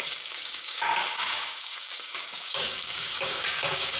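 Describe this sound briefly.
Sliced onion frying in hot oil in a stainless steel kadai, sizzling, stirred with a steel ladle that scrapes and clinks against the pan.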